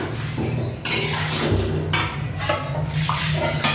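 Metal spatula stirring and scraping a thick curry in an aluminium kadai, in a run of uneven strokes that start about a second in, over a steady low hum.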